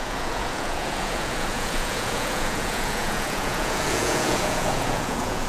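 Busy road traffic: a steady wash of cars going by, with one passing louder about four seconds in, heard through a Rode VideoMicro on-camera microphone with its windsock on.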